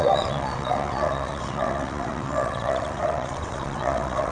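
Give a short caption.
Dogs barking, short barks often coming in pairs, repeated several times.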